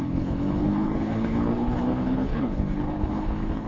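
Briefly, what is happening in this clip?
Hero XPulse 200's 199.6 cc single-cylinder air-cooled engine accelerating under load on the road, its pitch climbing.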